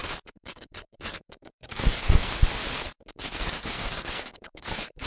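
Hiss and crackle of an old film soundtrack, cutting in and out abruptly, with a few low thumps about two to two and a half seconds in.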